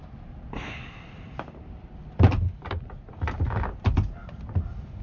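Knocks and clunks of parts and tools being handled, the loudest about two and a half seconds in, with a brief rustling swish about a second in.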